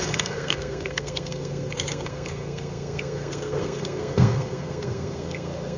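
Scattered light clicks and taps with one thump about four and a half seconds in, over a steady low hum: handling noise and footsteps from a camera being carried through the rooms.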